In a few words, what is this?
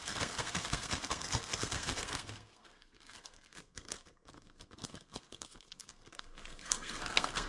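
packaging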